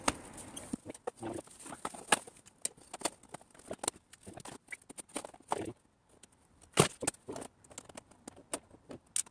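Irregular clicks and knocks of an aluminium angle strip being handled and set against a wooden shelf, with a few sharper knocks, the loudest about six and a half seconds in.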